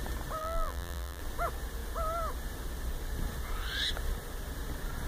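An owl giving a few faint, short calls, bunched in the first half, each a brief arched note.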